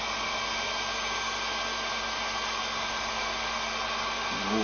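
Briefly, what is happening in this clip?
Handheld hairdryer running steadily: an even blowing rush of air with a constant low motor hum.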